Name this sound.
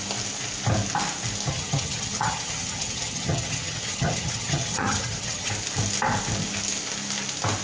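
knife chopping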